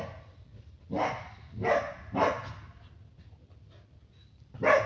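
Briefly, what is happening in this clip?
Dogs barking in play.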